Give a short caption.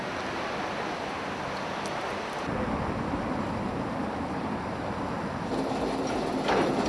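Steady rushing noise of a large fuel fire burning, changing abruptly from shot to shot.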